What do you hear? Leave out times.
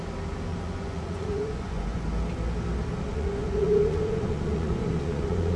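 Cabin sound of a Class 175 Coradia diesel multiple unit on the move: the underfloor diesel engine and running gear drone steadily with a held whine.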